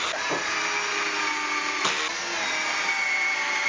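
Cordless drill driving pocket-hole screws into a 2x4 frame: the motor runs with a steady whine that shifts slightly in pitch as the screws load and seat, with a few sharp clicks.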